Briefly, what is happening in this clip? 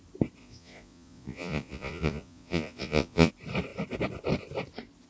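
Pentel PG5 mechanical pencil with a mupingo wood barrel writing on lined paper: the graphite lead scratches in quick runs of strokes.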